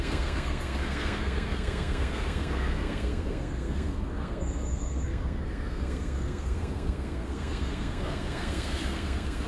cologne, sued, kyllstrasse, züge und kindergarten - koeln, sued, kyllstrasse, züge und kindergarten 02
zugverkehr auf bahngleisen für güterverkehr und ICE betrieb nahe kindergarten, morgens
soundmap nrw: